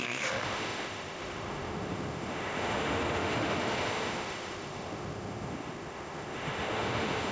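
Sea surf washing on a rocky shore with wind, swelling about three seconds in and again near the end. It opens with a brief, loud rustling burst, much the loudest sound here.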